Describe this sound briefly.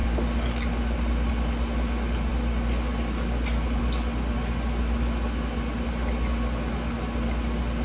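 A person chewing food, with faint scattered mouth and utensil clicks, over a steady low hum.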